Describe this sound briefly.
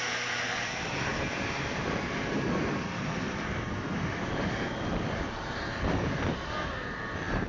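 A motor vehicle's engine running.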